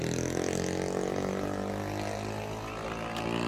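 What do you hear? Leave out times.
A small motorcycle engine running.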